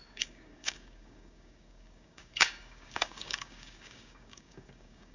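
A few scattered sharp clicks and knocks over a quiet room, the first followed by a brief metallic ring and the loudest about two and a half seconds in.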